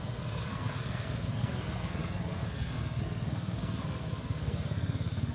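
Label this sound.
engine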